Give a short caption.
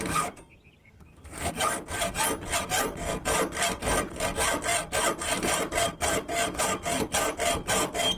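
Hacksaw cutting a ring off thin-wall 1-inch copper pipe clamped in a vise, in quick, even back-and-forth strokes.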